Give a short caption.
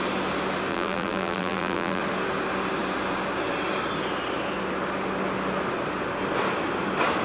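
New York City Subway train standing in the station, its equipment giving a steady hum with a constant low tone.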